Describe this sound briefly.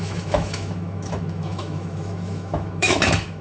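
Metal wire whisk stirring béchamel sauce in a stainless steel saucepan, scraping and clinking against the pan, with now and then a louder clank of steel pots and lids. A steady low hum runs underneath.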